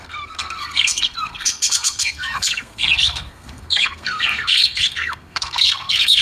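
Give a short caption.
A flock of budgerigars chattering, with a dense stream of quick, high chirps and squawks.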